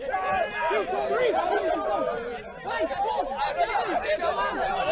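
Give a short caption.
A group of men's voices chattering and laughing at once, excited and overlapping.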